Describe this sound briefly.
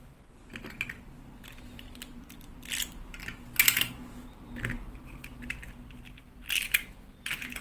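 Small hard plastic dolls and snap-on plastic doll dresses being handled, in irregular light clicks and clacks as the pieces are picked up, knocked together and set down, with a faint steady hum underneath.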